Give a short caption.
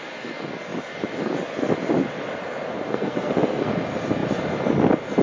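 Jet engine noise from a Bombardier CRJ regional jet's two rear-mounted GE CF34 turbofans as it taxis past.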